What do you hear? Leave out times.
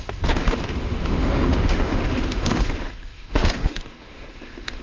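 Mountain bike ridden down a forest trail: tyres running over dirt and roots, with the bike rattling and frequent sharp knocks over bumps.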